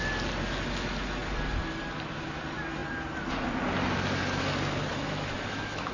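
Vehicle engine running: a steady low drone over outdoor noise, with short high tones recurring about once a second.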